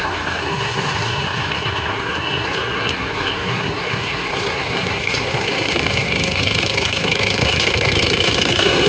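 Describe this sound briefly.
Sonalika 745 tractor's three-cylinder diesel engine working steadily while pulling a rotavator through the soil.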